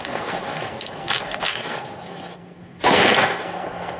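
Sharp metallic clicks and clacks from the converted Sterling Mk4 9mm carbine being handled, one with a brief ringing note. About three seconds in comes a single 9mm gunshot, a sudden loud crack that fades out over about half a second.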